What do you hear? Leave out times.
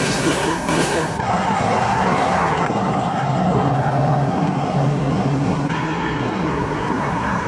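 Lifted pickup trucks driving past one after another, their engines running.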